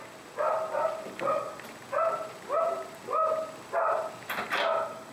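A dog barking excitedly behind a closed front door, a rapid string of short barks at about two a second.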